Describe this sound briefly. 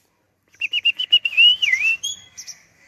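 Whistling.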